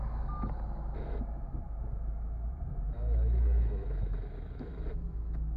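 Low rumble of a car's engine and tyres heard from inside the cabin while driving slowly in traffic; the rumble swells briefly about halfway through.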